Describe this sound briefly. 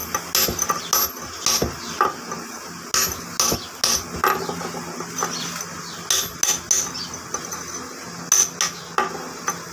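Hammer striking a steel chisel to dress the grooved face of a stone flour-mill millstone. The taps are sharp and repeated, in short runs with brief pauses between.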